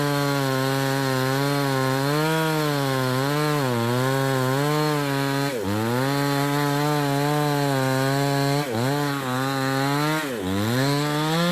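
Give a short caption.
New West 628 two-stroke chainsaw with a 24-inch bar running at high revs while cutting into a thick sengon trunk, its engine pitch wavering as the chain loads and frees in the wood.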